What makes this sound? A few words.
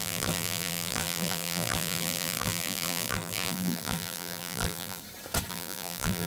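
rooster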